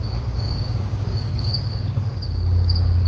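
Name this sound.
insect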